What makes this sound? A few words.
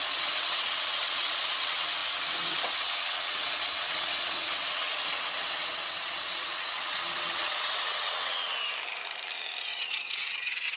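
sander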